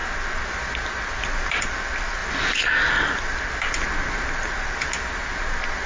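Computer mouse button clicks, several sharp single clicks at irregular intervals as objects are selected, over a steady faint microphone hiss and low hum.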